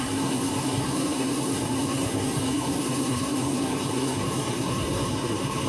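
CNC lathe running steadily at a slow feed, its turning insert cutting down the shank of a BAP300R milling cutter. The sound is an even machine hum with several constant tones.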